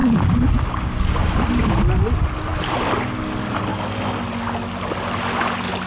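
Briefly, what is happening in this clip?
Wind buffeting the microphone and small waves washing at the shoreline, with water splashing as a wet cast net is hauled in from the shallows.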